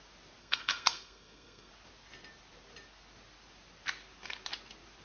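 Sharp plastic clicks from makeup containers being handled over a glass dish: three quick clicks about a second in, then a second quick cluster of clicks as a lipstick tube is handled near the end.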